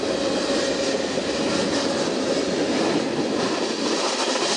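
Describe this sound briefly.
Freight train tank cars rolling past at close range.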